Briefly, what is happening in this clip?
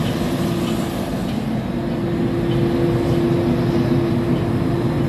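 Sandingmaster SA-3200-1350 wide-belt sanding machine running steadily: the drone of its sanding-belt motors and feed.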